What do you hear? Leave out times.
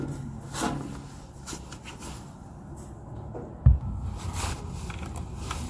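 A few sharp clicks and knocks of hand-tool work inside the open sheet-metal cabinet of a heat pump water heater.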